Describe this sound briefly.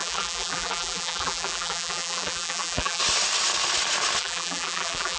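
Rice frying in a hot stainless-steel pan, a steady loud sizzle, stirred and tossed with a wooden spatula that gives scattered light scrapes and taps against the pan.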